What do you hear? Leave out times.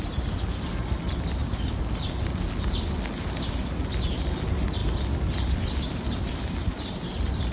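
Birds chirping in short, high calls again and again over a steady low background rumble.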